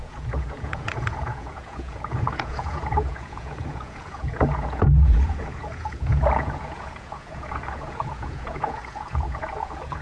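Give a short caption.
Kayak being paddled: the double-bladed paddle dipping and splashing in the water in an uneven rhythm, with a few sharp knocks and several loud low thumps.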